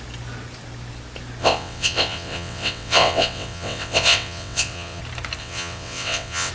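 Light metal clicks and taps as a Honda CB750's polished aluminium transmission cover is worked by hand onto the engine case over its alignment dowels, the loudest tap about two and a half seconds in. A steady low hum underneath.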